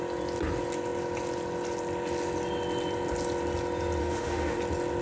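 Steady hum of a motor with a few fixed tones over a light hiss, and one sharp knock, a spatula striking the pan, about half a second in.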